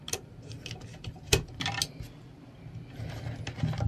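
Small precision screwdriver turning screws into the PCB holder's metal base: scattered sharp metallic clicks and light scrapes, the loudest about one and a half seconds in.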